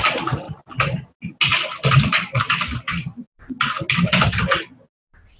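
Typing on a computer keyboard: quick runs of keystrokes broken by short pauses, stopping about a second before the end.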